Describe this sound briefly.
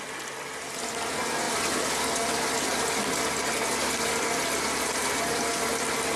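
Outboard motor of a 17.5-foot Arima Sea Chaser running steadily at slow cruising speed, with water washing along the hull.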